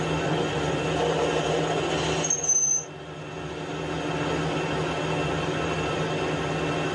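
Metal lathe running with its tool cutting a steel shaft: a steady machine hum with cutting noise. About two and a half seconds in, a brief high squeal rises over it, then the sound dips suddenly and gradually builds back up.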